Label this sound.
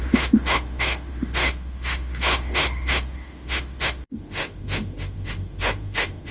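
rubbing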